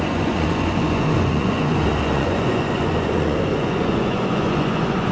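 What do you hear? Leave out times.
Class 43 HST power car's Paxman VP185 diesel engine working hard as the train pulls away from the platform: a loud, steady drone with a high whine over it, while the coaches rumble past on the rails.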